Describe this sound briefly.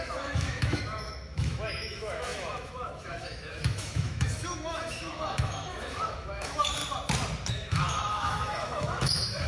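Indoor volleyball being played on a hardwood gym court: sharp slaps of the ball being hit and thuds as it bounces, repeated through the rallies, with players' indistinct voices calling out, all echoing in the large hall.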